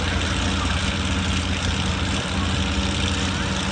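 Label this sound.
truck engine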